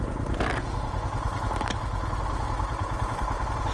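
Royal Enfield Himalayan's single-cylinder engine idling with a steady low rumble, with a couple of sharp knocks about a second and two seconds in.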